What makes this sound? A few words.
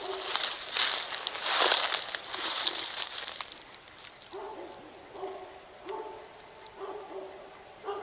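hounds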